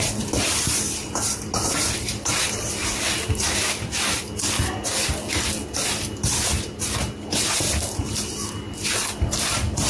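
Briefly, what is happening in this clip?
Spatula scraping and pressing butter and brown sugar against a stainless steel mixing bowl, creaming them by hand: a run of irregular rubbing scrapes and soft knocks.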